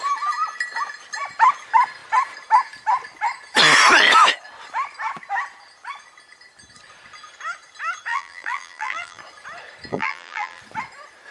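Hunting hounds yelping in quick succession, giving tongue on the trail of a hare, two or three short high yelps a second. A much louder, longer cry comes about three and a half seconds in.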